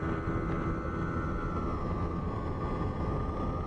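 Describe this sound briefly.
Yamaha R15 V3's single-cylinder engine running hard and steady at high revs in sixth gear near its top speed, with wind rushing over the microphone.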